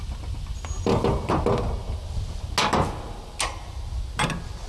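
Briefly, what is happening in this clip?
Farm jack (high-lift style) being levered up under a heavy load: a run of sharp metallic clicks and clanks at irregular intervals as its climbing pins pop out of one hole and into the next on the steel upright bar.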